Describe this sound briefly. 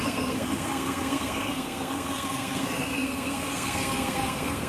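Bilevel stainless-steel passenger train cars rolling steadily past close by, a continuous rumble with wheels squealing.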